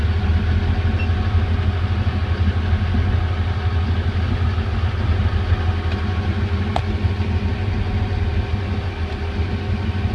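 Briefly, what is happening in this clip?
Engine of a rigid-hulled inflatable boat running steadily at low speed, a constant low hum with no changes in pitch.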